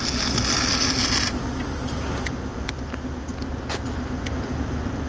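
Steady industrial machinery drone with a loud hiss that cuts off abruptly about one and a half seconds in, followed by a few faint clicks over the remaining drone.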